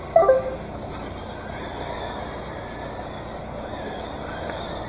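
Electric RC race cars running laps on a dirt oval, their motors giving a faint high whine that rises and falls as they pass, over a steady hiss. About half a second in, a brief pitched sound stands out as the loudest moment.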